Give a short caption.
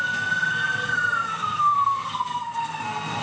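Police car siren on its slow wail, heard from inside the patrol car.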